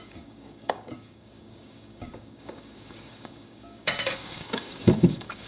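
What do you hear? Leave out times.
A cooking utensil knocks against a pot a few sharp times.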